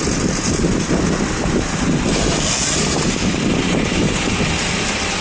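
A fire engine's diesel engine idling with a steady low rumble, mixed with wind buffeting the microphone.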